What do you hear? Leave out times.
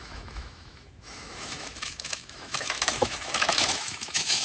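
Rustling and crunching in dry leaf litter and twigs underfoot.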